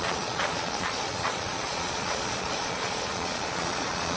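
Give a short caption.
High-velocity pet dryer blowing a steady stream of air through its hose nozzle into a Pomeranian's thick double coat, blowing out the undercoat.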